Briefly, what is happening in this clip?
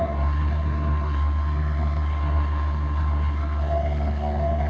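Bobcat 753 skid steer's diesel engine running steadily under load, with a steady high whine over it, while the machine drives and works gravel with its bucket.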